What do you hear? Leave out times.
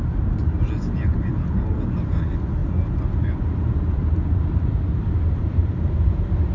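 Steady low rumble of tyres and engine heard inside a car cabin at expressway speed, with a few faint ticks.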